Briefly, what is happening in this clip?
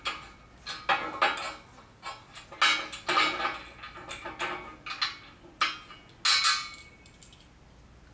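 Irregular metal clicks and clinks from a hand tool and bolts working against the steel frame of a dumbbell rack, as a mounting piece is unbolted and turned around. The clinks come in clusters, and several louder ones ring briefly.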